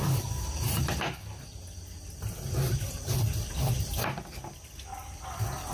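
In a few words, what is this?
knife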